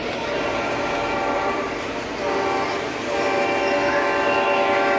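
Lionel ES44C O-gauge model diesel locomotive sounding its horn through its onboard sound system: a long blast, a brief break about two seconds in, then a second, longer blast.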